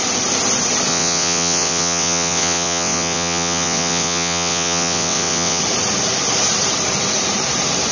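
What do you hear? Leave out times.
Water from a garden hose spraying onto cars: a steady, loud hiss, with voices in the background.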